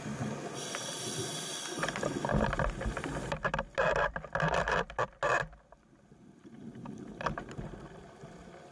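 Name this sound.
scuba regulator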